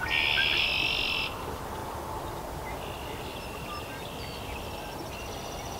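Insects calling in high, buzzy trills, each about a second long: a loud one about half a second in, fainter ones in the middle and a thin, higher one near the end, over a low background hiss.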